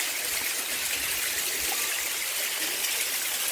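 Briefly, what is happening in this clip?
Shallow river flowing over gravel and stones.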